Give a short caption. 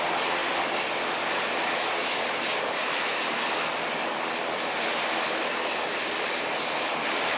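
UH-1Y Venom helicopter running on the ground, its twin turboshaft engines and turning rotor making a steady, loud noise.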